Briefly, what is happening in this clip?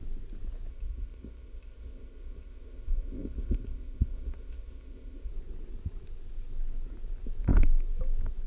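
Low underwater rumble of water.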